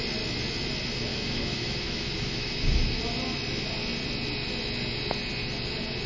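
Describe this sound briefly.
Steady hiss with a low hum as gas is fed through a manifold gauge set into a car's air-conditioning system, pressurising it for a leak test.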